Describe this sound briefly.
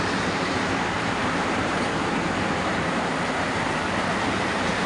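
Several OO gauge model trains running at once: a steady whirr of their small electric motors and wheels rolling on the track.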